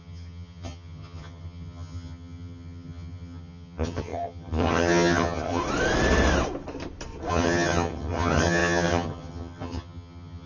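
Sewing machine stitching a seam in four short runs of about a second each, starting about four and a half seconds in. The motor's pitch rises and falls with each run as it speeds up and slows down. Before the runs there are a few light clicks.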